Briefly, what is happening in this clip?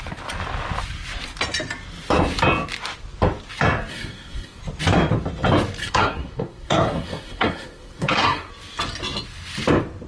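A Whiteline metal sway bar clanking and knocking against the car's underside as it is wiggled through into position under a Honda Civic, giving a run of sharp clinks and thunks at uneven intervals.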